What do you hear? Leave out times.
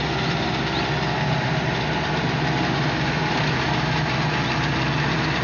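Kubota DC105X combine harvester's diesel engine running steadily as the tracked machine creeps and turns.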